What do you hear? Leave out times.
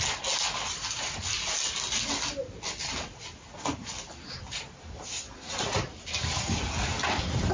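Paper rustling: sheets and a small booklet being leafed through and handled, in scattered irregular crinkles.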